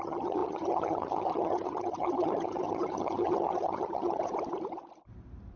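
Water trickling and bubbling, like liquid being poured, steady for about five seconds and then stopping.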